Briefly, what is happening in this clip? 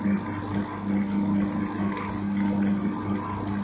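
Electric stand mixer's motor running steadily as its dough hook kneads a stiff bread dough in a stainless-steel bowl.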